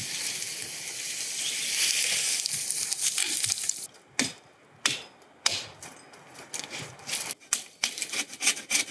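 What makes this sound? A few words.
hand saw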